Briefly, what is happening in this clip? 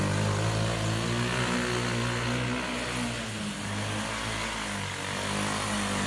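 Foxico 150cc mini jeep's small engine running as the jeep drives over grass.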